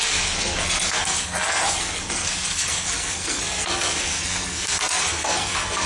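Hands scrubbing lather into a dog's soapy wet fur: irregular wet rubbing with a few sharp clicks, over a steady low hum.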